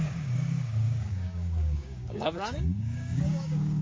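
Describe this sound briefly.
Land Rover Discovery engine revving hard and easing off again and again as it is driven through deep mud.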